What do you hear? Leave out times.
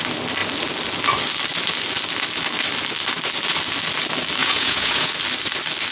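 Napa cabbage and green onion sizzling in sesame oil in a hot frying pan while being stirred with a spatula. A few clicks and light clinks come first.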